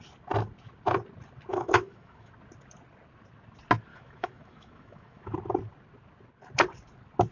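Large tailor's scissors snipping through stiff buckram interfacing: a quick run of about five sharp, crisp cuts, then a pause and scattered single snips later on.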